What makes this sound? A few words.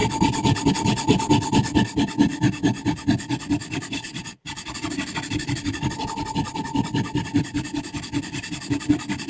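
sharpening stone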